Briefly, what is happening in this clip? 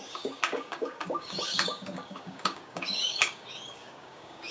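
Liquid glugging out of a metal tin's small pour opening into a bucket of water: a quick, irregular run of gurgling pops as air gulps back into the tin, with brief splashy patches.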